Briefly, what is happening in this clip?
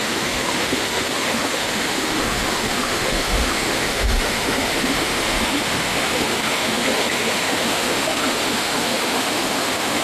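Steady rush of running water from a shallow stream flowing over rocks, blended with a tall waterfall.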